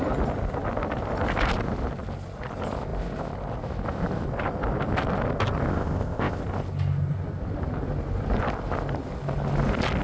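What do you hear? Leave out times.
Wind buffeting the microphone over a low, steady machinery rumble, with a few sharp knocks.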